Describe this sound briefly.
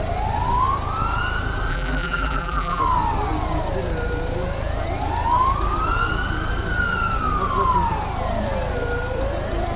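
A siren wailing slowly.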